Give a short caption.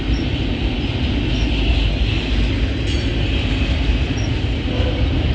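Double-stack container freight train rolling past, a steady rumble of wheels on rail.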